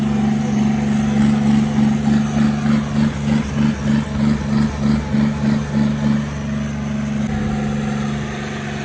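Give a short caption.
John Deere tractor's diesel engine running steadily under way, heard from the driver's seat beside its straight vertical exhaust stack.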